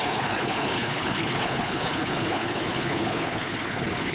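Small go-kart engines running as a pack of karts drives past on a track, a steady engine drone.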